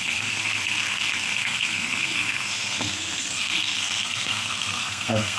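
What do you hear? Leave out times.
Whole tilapia shallow-frying in a spoonful or so of oil on a nonstick tawa, the oil sizzling and crackling steadily.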